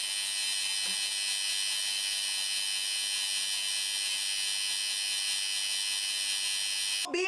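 Tattoo machine buzzing steadily while inking outline work into the skin of a forearm; the buzz stops abruptly near the end.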